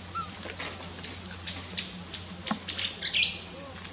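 Short high-pitched animal chirps: a faint one early, and the loudest, a quick falling chirp, about three seconds in. Before it come a few scattered sharp clicks, over a faint steady hum and high hiss.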